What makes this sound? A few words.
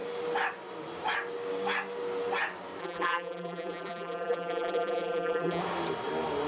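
vacuum cleaner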